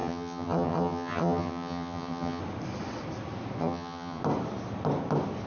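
Pen handwriting on an interactive whiteboard screen: about nine short, faint scratching strokes in uneven clusters, with a pause of a couple of seconds in the middle.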